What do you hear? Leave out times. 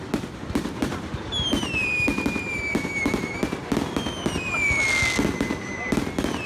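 Aerial fireworks going off in a rapid finale barrage: a dense string of sharp bangs from bursting shells.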